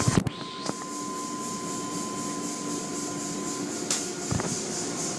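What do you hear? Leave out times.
Automatic tunnel car wash running: a steady hiss of water spray over machinery hum, broken by a handful of sharp knocks as the equipment works over the vehicle.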